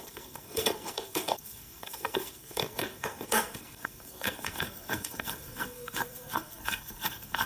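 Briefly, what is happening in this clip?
Irregular light clicks, knocks and rubbing of hands handling a plastic fan motor housing as a speed controller module is pushed into its mounting hole.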